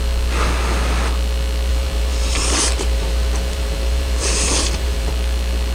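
Cup ramen noodles slurped up with chopsticks: five short slurps one to two seconds apart, over a steady electrical hum.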